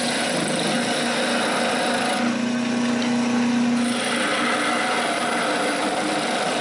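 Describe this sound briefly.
Wood lathe running while a turning chisel cuts a spinning wooden spindle.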